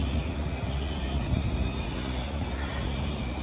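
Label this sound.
vehicle fire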